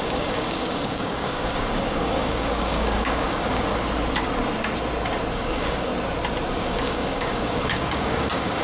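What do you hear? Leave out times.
Handheld gas blowtorch hissing steadily while searing diced ham and meat, with food sizzling on a flat-top griddle.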